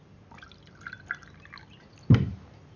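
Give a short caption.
Water dripping and plinking in a glass bowl.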